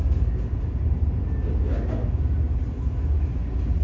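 Airbus A320-family airliner's twin jet engines at taxi power, a steady low rumble.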